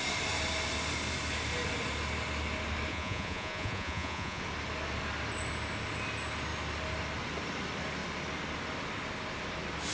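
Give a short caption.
City transit buses, one of them a hybrid-electric, idling and moving through a covered bus terminal with a steady low engine rumble and a faint steady whine.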